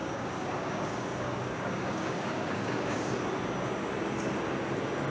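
Steady, fairly loud outdoor background noise: an even rushing din with no distinct events and a faint steady high whine above it.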